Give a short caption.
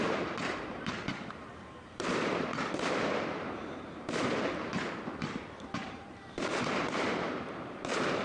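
Fireworks display: aerial shells bursting one after another, sometimes several in quick succession, each bang trailing off in a rolling echo.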